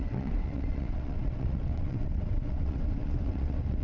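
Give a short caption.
Tram running along its track.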